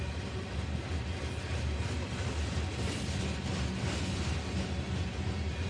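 Loaded covered hopper cars of a grain train rolling past: a steady, loud rumble of steel wheels on the rails, with brief high hisses every second or so.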